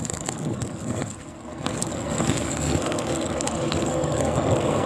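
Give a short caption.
Blizzard wind and wind-driven snow on the microphone.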